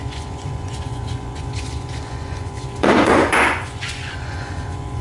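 A short burst of metal clattering about three seconds in, lasting under a second, as a ratchet is set down on a wooden workbench beside the starter in the vise. A steady low hum runs underneath.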